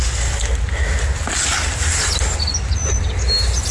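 Wind rumbling on the microphone with steps through tall grass, and a few faint, short high chirps about two to three seconds in.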